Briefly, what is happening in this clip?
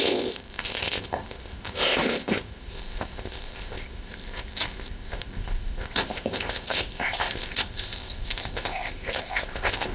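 Close-miked biting and chewing of grilled semi-dried snailfish and rice: a steady run of small mouth clicks and crunches.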